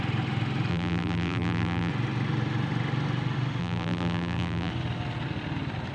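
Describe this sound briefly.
A vehicle's engine running steadily with a low, even hum and road noise, heard from on board.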